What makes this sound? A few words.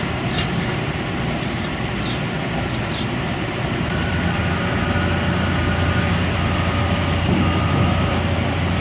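reversing alarm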